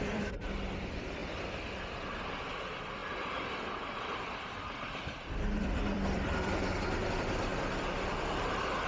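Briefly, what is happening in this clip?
DR class 119 diesel-hydraulic locomotive running under load as it hauls its passenger train past, with the rumble of the coaches on the rails.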